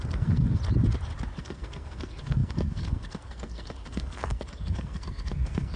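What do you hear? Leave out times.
Icelandic horse's hoofbeats on an oval riding track, a quick, even run of hoof strikes, swelling louder at times.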